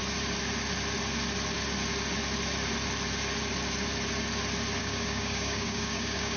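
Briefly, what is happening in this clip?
Motor of a gold-jewellery cutting (chilai) machine running with a steady, unchanging hum.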